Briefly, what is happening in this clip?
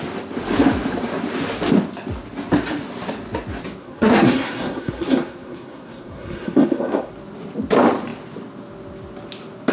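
Cardboard shipping boxes being handled: flaps rustling and cardboard scraping.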